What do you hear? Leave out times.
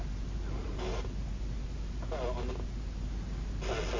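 A cheap Silvercrest DAB/FM kitchen radio's small speaker giving brief, faint, thin-sounding snatches of broadcast sound as it is tuned across the FM band, struggling to lock onto a station: about four short bursts with near silence between.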